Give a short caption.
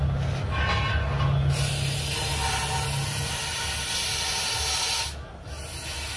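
Torch flame hissing in three long blasts, dropping away between them, as it is played over a two-stroke motorized-bike exhaust to burn off carbon buildup.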